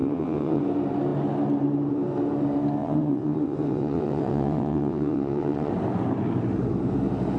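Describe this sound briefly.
Off-road 4x4 vehicle engines running, in a string of abrupt cuts.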